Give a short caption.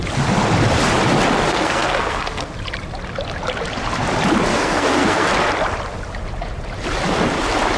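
Ocean surf.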